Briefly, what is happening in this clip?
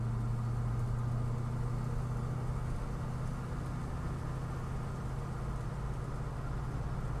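Car heard from inside the cabin at highway speed.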